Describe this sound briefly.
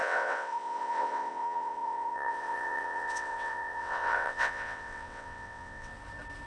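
Eerie horror-film score.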